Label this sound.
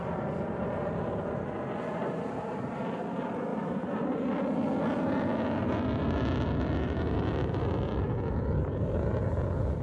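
jet aircraft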